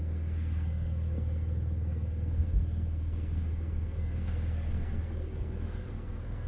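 Porsche 992 Carrera S's 3.0-litre twin-turbo flat-six, warm and idling steadily through its sports exhaust, heard first from the cabin and then through the open driver's door. There are a few soft bumps in the second half.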